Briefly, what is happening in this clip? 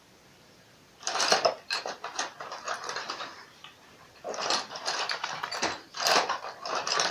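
Pencils being handled off-camera: short rasping and clicking in several bursts with brief pauses between.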